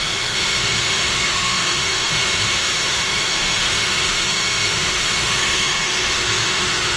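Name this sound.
power drill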